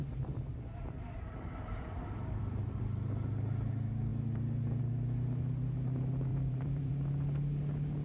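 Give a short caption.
2012 Subaru STI's turbocharged flat-four engine pulling hard at racing speed, heard from inside the cabin over heavy wind and road noise.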